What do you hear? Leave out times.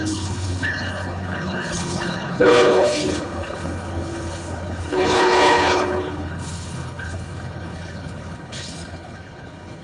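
Diesel passenger train's multi-note air horn sounding a series of long and short blasts, with the pitch of one blast falling as the train passes. A low engine rumble runs beneath.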